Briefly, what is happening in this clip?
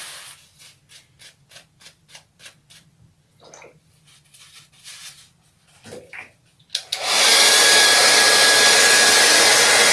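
A few light taps and knocks.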